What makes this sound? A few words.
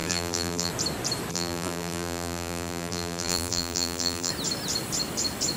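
animal call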